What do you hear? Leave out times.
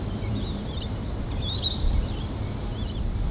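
Outdoor wetland ambience.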